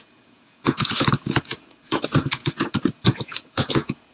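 Typing on a computer keyboard: rapid runs of key clicks, starting about a second in.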